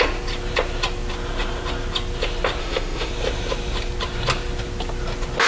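Ratchet wrench clicking in short strokes, about two clicks a second, as the bolt of a newly fitted serpentine-belt tensioner pulley is run in, with one louder metal knock near the end.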